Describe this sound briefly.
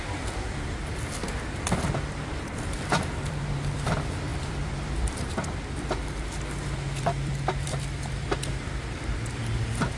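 Wood fire of logs and embers crackling.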